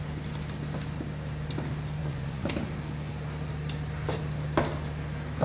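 Scattered light clicks and small metallic clinks as wires are handled and fitted at the screw terminals of a rotary changeover switch, over a steady low hum.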